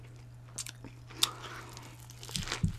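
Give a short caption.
Close-miked chewing of a mouthful of burger: irregular wet mouth clicks and soft crunches, over a steady low hum.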